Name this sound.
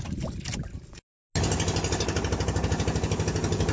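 boat engine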